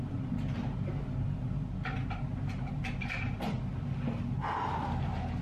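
A door opening into a dark room: a few faint clicks and knocks, then a brief rustle near the end, over a steady low room hum.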